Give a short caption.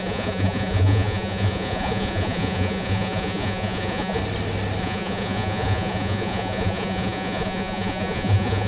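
Diesel railcar's DMH17C eight-cylinder diesel engine running under power with a steady low drone.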